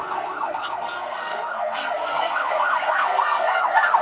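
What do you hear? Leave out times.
Emergency vehicle siren in a fast yelp.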